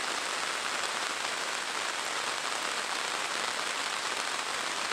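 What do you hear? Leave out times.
Heavy rain falling steadily on trees, grass and a wet road: an even, unbroken hiss of rain.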